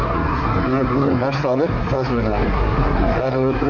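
Steady drone of a heavy vehicle's engine running, with a man speaking over it in short phrases.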